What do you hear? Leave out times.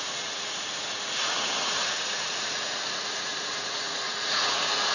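TAST JET 50 gear-driven rain gun sprinkler throwing a high-pressure water jet.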